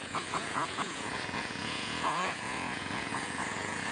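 Husqvarna TE300i two-stroke enduro engine revving in short throttle bursts, its pitch rising and falling over and over as the bike climbs slowly over rock.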